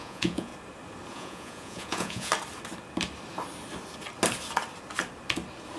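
Bone folder scoring designer paper along the edge of glued-on greyboard on a soft mat: a string of short scraping strokes with paper rustling, with a quieter moment about a second in.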